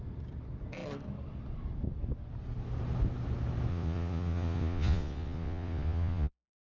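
Lever-handle door latch clicking and then the door knocking shut, about four seconds apart. Both sit over a loud steady low rumble that grows louder partway through.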